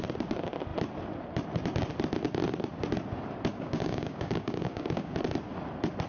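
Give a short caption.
Fireworks display: a few scattered reports.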